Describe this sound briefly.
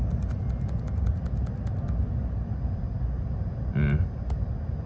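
Steady low rumble of a running Daikin VRV heat pump system in heating mode.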